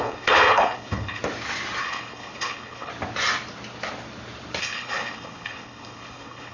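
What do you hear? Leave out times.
A metal spoon stirring a meat and herb filling in a plastic bowl: irregular scraping and clinking against the bowl.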